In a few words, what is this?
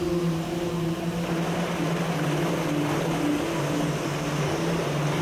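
river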